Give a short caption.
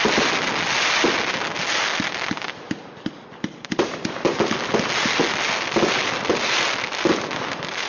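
Piromax PXC306 2-in-1 90-shot compound firework battery firing: a rapid run of sharp launch shots with dense crackling from the bursting stars, in waves.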